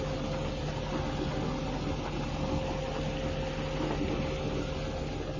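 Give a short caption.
Diesel engine of a self-loading concrete mixer running steadily with a low hum while the drum discharges concrete down the chute.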